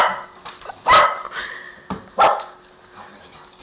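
A dog barking three times, about a second apart, each bark short and loud.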